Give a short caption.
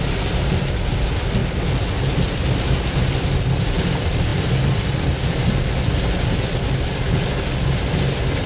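Heavy rain pelting a car's roof and windshield, heard from inside the cabin, steady and dense over a deep low rumble.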